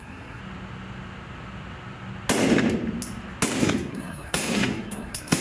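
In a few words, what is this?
suppressed pistol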